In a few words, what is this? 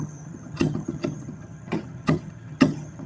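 router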